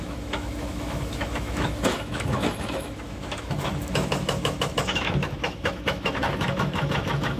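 Excavator-mounted hydraulic breaker hammering rock, a rapid run of blows starting about halfway through and stopping near the end, over the steady running of diesel engines.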